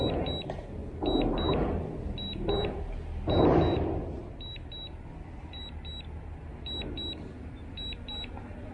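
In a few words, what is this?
remote controller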